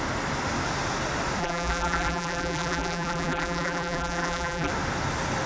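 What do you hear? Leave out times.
Steady, even outdoor background noise with a faint hum and no distinct events.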